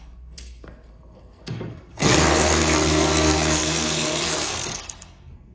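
Handheld power drill backing out the bolts of a pickup's inner fender liner. After a brief blip it runs steadily for about three seconds, starting about two seconds in and winding down near the end.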